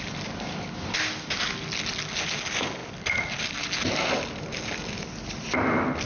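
A polythene bag crinkling and crackling under a wooden rolling pin as soft dough is rolled flat inside it on a wooden board.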